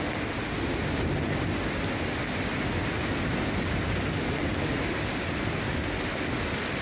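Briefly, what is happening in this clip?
Heavy rain pouring steadily onto a wet street.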